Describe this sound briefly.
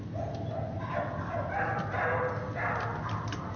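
A dog whining and yipping in a run of short, wavering cries, with a few faint clicks and a steady low hum underneath.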